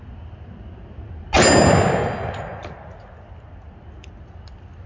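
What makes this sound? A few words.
pistol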